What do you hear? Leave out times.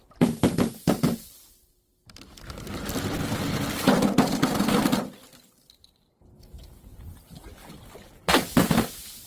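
Paint-filled balloons dropped from a height hitting pavement in short clusters of wet splats and thuds.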